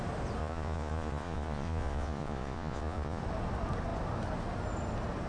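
Steady rumble of road traffic on a city road running beside the walkway.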